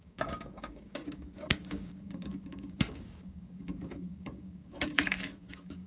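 Plastic model-kit sprue being handled and knocked against the work surface: scattered sharp clicks and light plastic rattles, with a short burst of clatter about four and a half seconds in. A faint steady low hum runs underneath.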